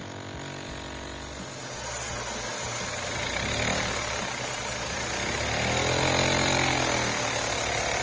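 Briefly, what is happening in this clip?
Single-cylinder LEGO butterfly vacuum engine running fast on a vacuum cleaner's suction, its piston and flywheel making a rapid, even clatter over the vacuum's drone.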